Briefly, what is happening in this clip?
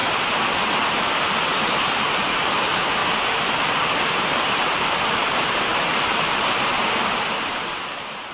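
Steady rain falling on the forest, an even hiss with no breaks.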